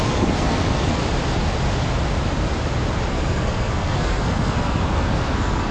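A car driving, heard as a steady rumble of road and wind noise, heaviest in the low end.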